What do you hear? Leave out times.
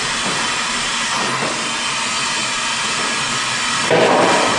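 Challenger two-post hydraulic car lift lowering a car: a steady hiss of fluid bleeding back through the lowering valve.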